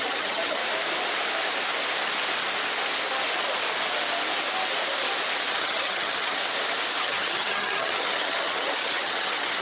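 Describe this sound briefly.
Fountain jets splashing into a basin.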